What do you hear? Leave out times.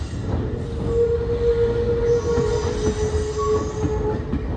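Tokyo Metro 16000 series electric train moving slowly over depot tracks during a shunting move, with a steady high tone that wavers slightly throughout.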